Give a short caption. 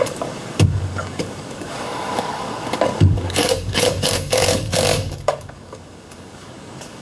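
Light clicks and knocks of hand work on a plastic air filter box.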